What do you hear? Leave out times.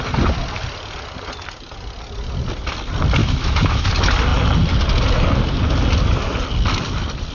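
Mountain bike descending a dirt singletrack, heard from a bike- or helmet-mounted action camera: wind buffeting the microphone and tyre noise on dirt and leaves, with occasional knocks and rattles from the bike over bumps.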